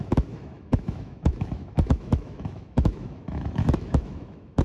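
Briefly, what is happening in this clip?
Fireworks display.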